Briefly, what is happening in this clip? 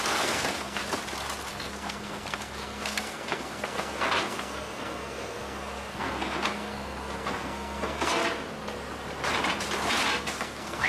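John Deere 110 excavator demolishing a wood-frame cottage: repeated cracking, crunching and splintering of wood framing and siding as the bucket tears into the house, over the steady hum of the machine's diesel engine.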